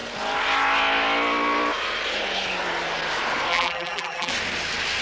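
Ford Escort Mk2 rally car at speed on a stage, its engine revving high with the note climbing, then dropping to a lower note about two seconds in and running on, falling slowly.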